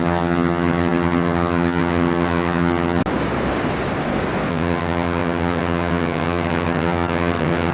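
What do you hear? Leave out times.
A river in flood pouring over a weir: a steady, unbroken rush of white water.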